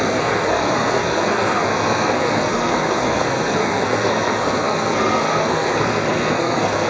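Radio-controlled scale model helicopter hovering at close range: a steady whooshing rotor noise with a faint whine.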